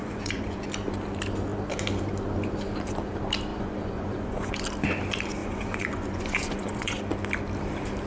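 A person chewing mouthfuls of lasagna, with irregular small clicks and scrapes from a plastic spoon in an aluminium foil tray, over a low steady hum.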